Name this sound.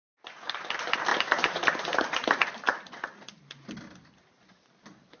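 applause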